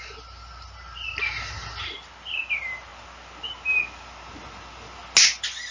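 A single sharp finger snap near the end, the cue for students to say the sound aloud. Before it there is only a faint background with a few short, faint chirps.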